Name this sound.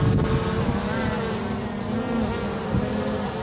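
drone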